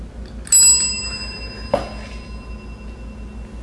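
Chrome desk service bell struck once by a cat's paw about a second in: a single bright ding that rings on and fades over a couple of seconds. A short soft knock follows about a second later.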